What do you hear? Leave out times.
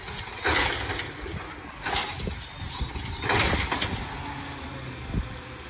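Peterbilt 520 recycling truck's engine idling as a steady low rumble.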